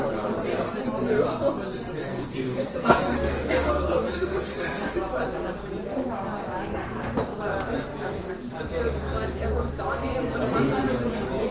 café bar walker, hauptplatz 21, 4020 linz